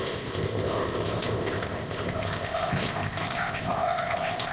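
Water poured in a thin stream from a plastic bowl of washed rice into a metal pot of fried onions, splashing steadily with small scattered pattering ticks.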